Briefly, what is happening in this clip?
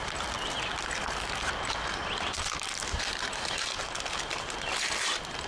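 Close-up crinkling and rustling of packaging and camp gear being handled while oatmeal is got ready, with scattered clicks.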